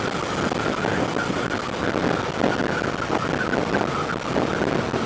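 Wind buffeting the microphone and road rush while riding a Honda Click 125i scooter at speed, its engine running steadily underneath with a faint wavering whine.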